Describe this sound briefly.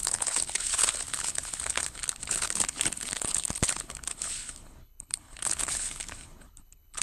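Plastic packaging crinkling and rustling as it is handled, with a few short pauses.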